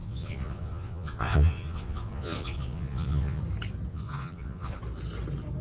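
Close-miked mealtime sounds: chewing, with small clicks and scrapes of a spoon against a bowl, and one loud thump about one and a half seconds in.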